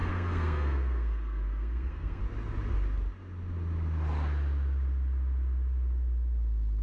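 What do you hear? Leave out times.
Exhaust of an Alfa Romeo MiTo 1.4 turbo petrol four-cylinder, remapped from 120 to 159 hp, heard at the twin tailpipes while driving.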